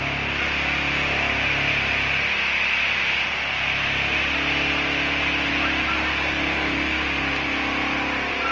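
Steady background noise with a low hum beneath it, unchanging throughout, with no distinct event.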